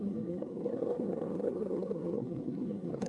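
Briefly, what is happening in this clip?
A boat's engine running steadily.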